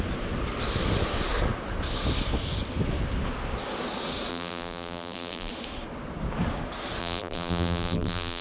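Aerosol spray paint can hissing in repeated bursts of about one to two seconds, with short breaks between them as the nozzle is pressed and released. Rumbling wind noise on the microphone is loudest in the first few seconds.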